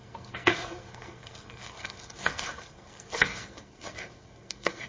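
A chef's knife cutting silver beet (Swiss chard) leaves on a wooden cutting board: a handful of separate, irregular chops, with the crinkle of the leaves being handled.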